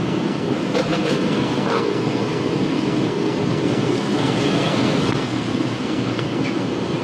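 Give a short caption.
Knife slicing smoked brisket on a wooden cutting board.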